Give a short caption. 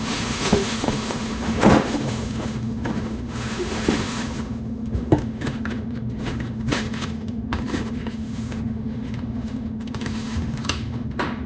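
Unboxing noise: a plastic bag rustling and crinkling around an air fryer while a styrofoam insert and the cardboard box are handled.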